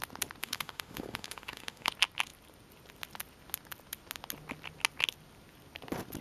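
Grey squirrel chewing and crunching a piece of food held in its paws, close to the microphone: quick, irregular crunching clicks.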